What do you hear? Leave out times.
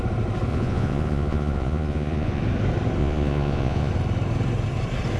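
Motorcycle engine running steadily as the bike is ridden, with road noise.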